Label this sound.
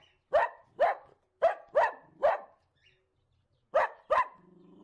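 dog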